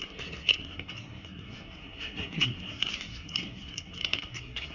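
Close-miked chewing and mouth sounds of a person eating noodles by hand, with many small clicks and smacks scattered throughout. A short low hum about two and a half seconds in.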